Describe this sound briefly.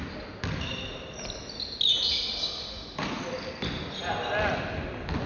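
Basketball game in a large sports hall: the ball bouncing on the court, short high squeaks of sneakers on the floor, and players' voices calling out.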